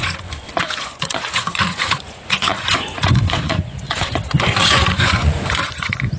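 A hand squeezing and turning fish pieces in a wet masala and cornflour marinade on a steel plate: irregular wet squelches, slaps and clicks that get busier and louder about halfway through.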